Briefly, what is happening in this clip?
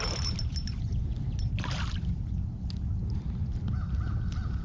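A hooked crappie splashing at the water's surface as it is pulled out.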